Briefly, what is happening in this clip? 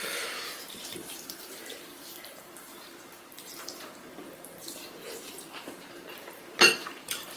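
Close-up eating sounds: fingers squishing and mixing rice with curry on plates, along with chewing and lip smacking, heard as a soft wet crackle with scattered small clicks.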